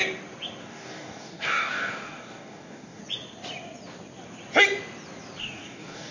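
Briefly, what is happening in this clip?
Birds calling over steady outdoor background noise, with a few short sharp sounds and two long falling whistle-like glides later on.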